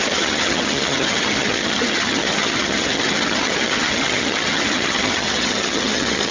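Water pouring over rocks into a pool below a low-water bridge: a steady rush.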